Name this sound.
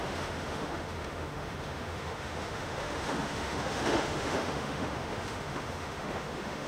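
ocean waves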